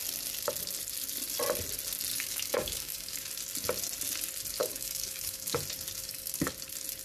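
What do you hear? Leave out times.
Hot oil sizzling in a non-stick frying pan as sfenj dough fries.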